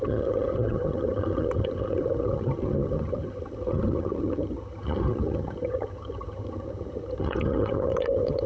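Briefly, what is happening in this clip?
Muffled sloshing and gurgling of sea water against a waterproof camera housing held underwater.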